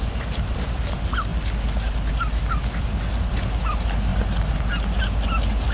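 Mallards giving faint, short peeping calls, scattered from about one and a half seconds in to near the end, over a low steady rumble.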